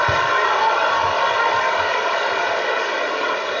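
Live theatre audience laughing and applauding, a steady wash of crowd noise.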